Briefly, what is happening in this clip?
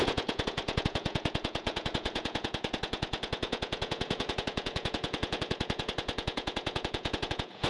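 AR-15 rifle fed from a Beta C-Mag twin drum, bump-firing with a Slide Fire stock.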